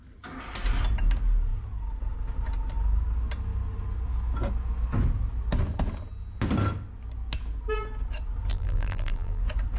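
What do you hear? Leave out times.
Hand tools and metal parts knocking and clicking as a two-stroke brush cutter engine is taken apart.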